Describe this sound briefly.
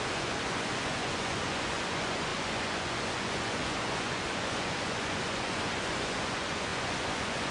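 Steady, loud hiss of static with nothing else heard: the soundtrack carries only recording noise, not the fight or the crowd.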